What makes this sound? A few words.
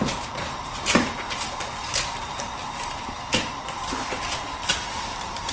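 knife cutting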